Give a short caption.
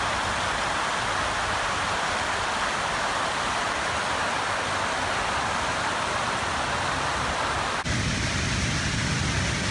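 Steady rush of floodwater pouring over concrete reservoir spillways.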